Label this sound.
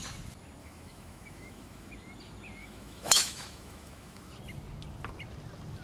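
golf club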